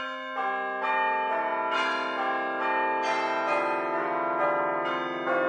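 A peal of bells: overlapping strikes at different pitches, about two a second, each note ringing on under the next.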